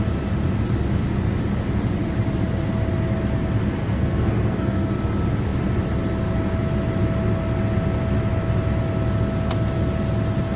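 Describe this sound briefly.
Cabin noise of a Boeing 787 in the climb after takeoff: the General Electric GEnx turbofan engines and the rushing airflow make a steady, even drone, with a constant whine running through it.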